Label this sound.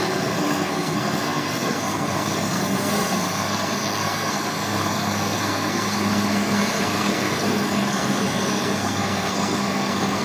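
engine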